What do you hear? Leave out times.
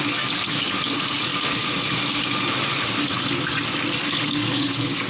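Tap water running steadily into a sink as fish are rinsed and cleaned.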